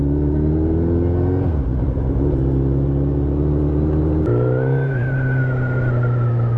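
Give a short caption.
Suzuki Hayabusa's inline-four engine pulling through the gears.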